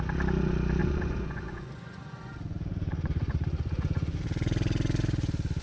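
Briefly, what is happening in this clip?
A Taotao DB14 110cc single-cylinder four-stroke dirt bike engine being ridden under throttle.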